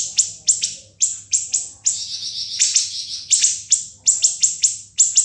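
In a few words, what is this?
songbird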